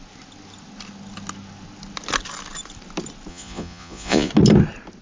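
Metal fishing pliers clicking and clinking as a hook is worked out of a northern pike's mouth, with a couple of louder knocks about four seconds in.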